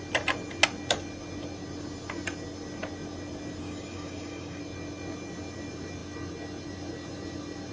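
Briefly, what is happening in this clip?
Computer keyboard keys clicking.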